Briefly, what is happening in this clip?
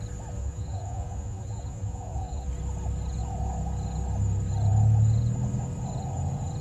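Evening chorus of crickets and other insects.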